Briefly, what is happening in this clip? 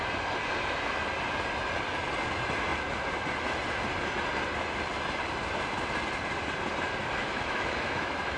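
Freight train's wagons rolling steadily past on the rails, their wheels clacking, with a steady high-pitched whine from the wheels.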